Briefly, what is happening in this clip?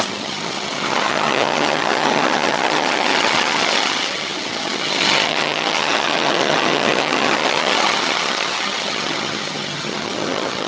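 Surf breaking on the beach.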